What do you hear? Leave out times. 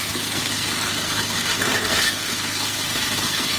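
Rotary chimney-sweep brush spun by a power drill on a flexible rod, scrubbing soot out of a black steel stovepipe section. The drill runs steadily, and the nylon bristles rasp against the inside of the pipe, with a few brief louder scrapes.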